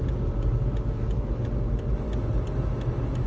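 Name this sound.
car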